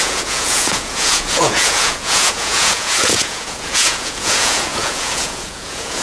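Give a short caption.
Nylon hammock and sleeping bag rustling and swishing as a person climbs in and settles, in a series of irregular rubs.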